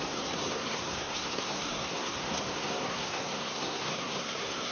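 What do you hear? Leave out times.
Waterfall cascading into a pool: a steady, even hiss of falling and splashing water.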